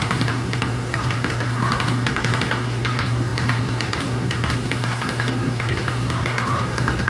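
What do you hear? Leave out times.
Quick runs of small plastic clicks as the navigation buttons of an Amazon Fire TV remote are pressed repeatedly to step a cursor across an on-screen keyboard. A low, steady hum runs underneath.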